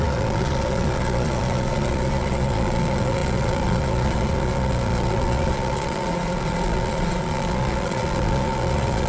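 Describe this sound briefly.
Boat motor running at a steady speed: a constant whine over a low drone.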